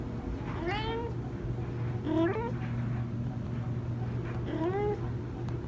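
Silver tabby Maine Coon cat meowing three times, short calls that each rise in pitch.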